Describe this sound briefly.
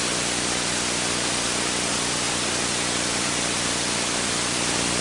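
Steady, even hiss of recording noise with a faint thin high whine and low hum, and no other sound.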